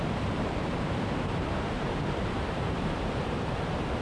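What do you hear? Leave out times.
Upper Linville Falls: a river cascading over rock ledges and through a narrow chute, a steady, even rush of whitewater.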